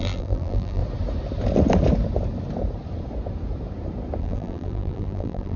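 Steady low rumble of a vehicle driving along a city road in traffic, with a brief louder swell about one and a half seconds in.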